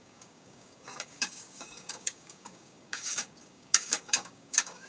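Spoon scraping and clinking against a plate and bowl while scooping rice: a string of short scrapes and clicks, the sharpest about four seconds in.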